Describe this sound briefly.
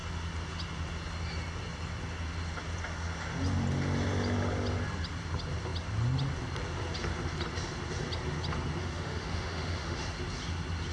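EMD 16-cylinder diesel engines of CSX GP40-2 and SD40-2 freight locomotives running with a steady low rumble as the train rolls slowly along.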